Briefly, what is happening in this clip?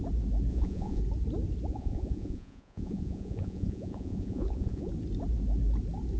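Bubbling, gurgling water with many small pops, mostly low in pitch.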